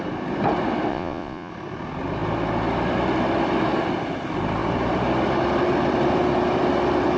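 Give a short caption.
JCB backhoe loader's diesel engine working under load as its front bucket pushes through river water, with water splashing.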